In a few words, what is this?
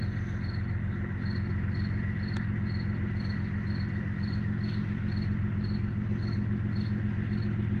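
locomotive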